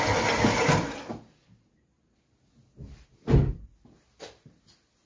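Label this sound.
engine cranking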